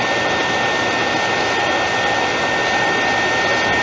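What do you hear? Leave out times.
Hot-air rework station blowing steadily, a fan hiss with a high whine, heating the eMMC flash chip on the TV's main board to solder it.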